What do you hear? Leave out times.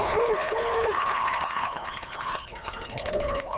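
Many overlapping voices of spectators and players shouting and calling out during a girls' lacrosse game, with no single clear talker.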